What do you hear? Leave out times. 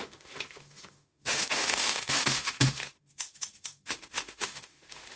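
Unboxing a plastic model kit by hand: plastic sprue bags crinkling and rustling, paper and cardboard handled.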